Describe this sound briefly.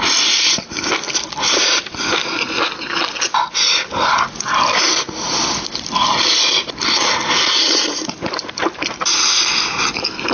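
A person eating close to the microphone: repeated bites and chewing, with crunchy and wet mouth sounds in quick, irregular clicks.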